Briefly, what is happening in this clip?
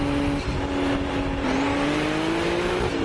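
The twin-turbo straight-six engine of a 1987 Toyota Soarer GZ20, heard from inside the cabin while driving.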